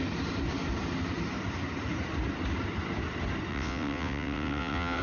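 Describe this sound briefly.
Seibu 30000 series electric train moving past the platform, its wheels rumbling and knocking over the rails.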